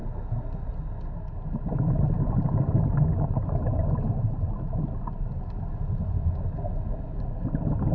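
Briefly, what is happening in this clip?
Underwater sound of a diver breathing through a scuba regulator.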